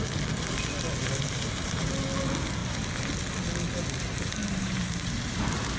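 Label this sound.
sizzling food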